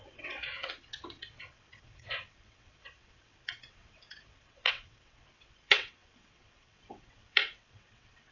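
Scattered, irregular clicks and taps of hands handling a full-face motorcycle helmet as fingers press and work at its shell and lining. The sharpest clicks come about five, six and seven and a half seconds in.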